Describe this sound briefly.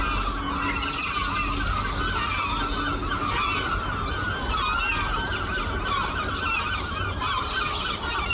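A large flock of birds calling together without a break, many overlapping chattering calls, faint and steady.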